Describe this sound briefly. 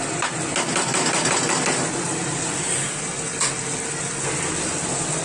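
White plastic spatula stirring a thick, simmering vegetable masala in a nonstick wok, over a steady sizzle.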